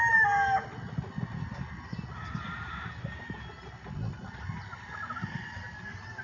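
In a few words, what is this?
rooster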